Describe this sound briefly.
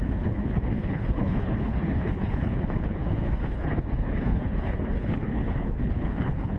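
Steady wind buffeting the microphone of a camera carried on a moving bicycle, mixed with the low rumble of riding over a gravel track.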